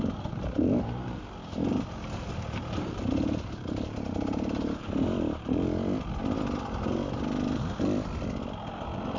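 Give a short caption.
KTM 150 XCW single-cylinder two-stroke dirt bike engine, heard from the rider's seat, revving up and dropping back over and over as the throttle is worked on and off along a rough trail.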